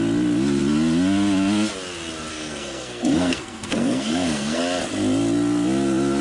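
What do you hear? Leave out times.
Dirt bike engine revving up and falling back over and over as the throttle is worked on and off.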